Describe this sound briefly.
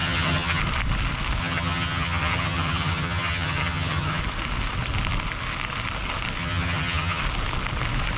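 Steady rushing wind buffeting the microphone while riding along, with a strong low rumble underneath and no distinct events.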